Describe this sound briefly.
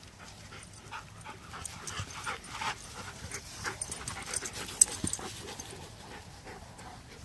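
Golden retriever sniffing and snuffling with its nose at a gopher hole, in quick hissy bursts with panting.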